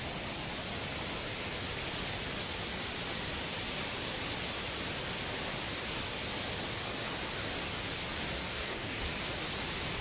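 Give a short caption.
A tall waterfall's falling water, making a steady, even rush of noise close by.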